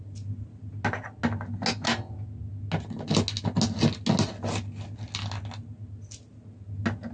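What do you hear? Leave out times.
A metal spoon scooping crunchy corn snacks from a plastic tray: the pieces rattle and crunch as they are stirred and lifted.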